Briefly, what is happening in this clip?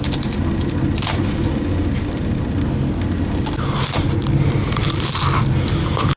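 A saltine cracker being bitten and chewed: a few sharp, crackly crunches over a steady low hum.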